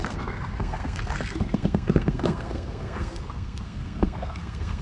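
Rowing an inflatable boat: oars dipping and splashing, with irregular knocks, heaviest in the first few seconds, over a steady low rumble of wind on the microphone.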